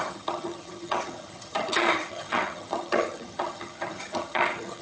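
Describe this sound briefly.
Hand screwdriver driving a screw through a metal hinge clamp into a board: irregular metallic clicks and scrapes with each turn.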